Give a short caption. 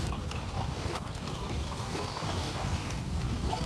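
Wind noise on the microphone, a steady low rumble, with small waves lapping at the reservoir shore.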